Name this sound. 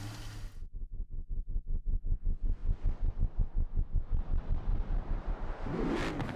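car engine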